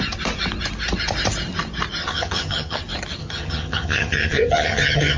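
A person laughing in quick, breathy bursts at the start and again near the end, with the sharp clicking crunches of a kitten chewing dry kibble in between.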